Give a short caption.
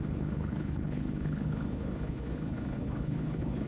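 Small petrol engine of a portable pressure-washer pump running steadily.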